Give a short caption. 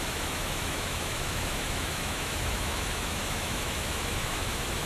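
Steady rain falling on a rock-lined pool, mixed with small waterfalls splashing over lava rock: an even, unbroken hiss of water.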